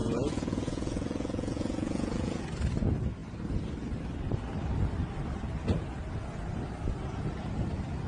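Wind buffeting the microphone with a low rumble, under a steady engine drone that fades away about two and a half seconds in. A few faint knocks follow.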